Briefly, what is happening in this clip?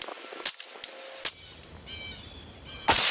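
Shots from a Fort Mills Firearms FMF15 piston 5.56 rifle fired from a bench rest.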